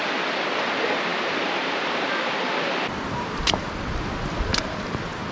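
Waterfall: falling water rushing with a steady hiss. About a third of the way in, the sound changes abruptly to softer water with a low rumble, and two sharp knocks about a second apart.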